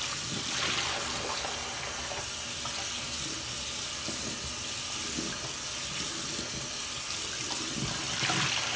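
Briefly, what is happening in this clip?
Bathroom sink faucet running steadily into the basin, with irregular splashes as a sponge is rinsed and squeezed under the stream.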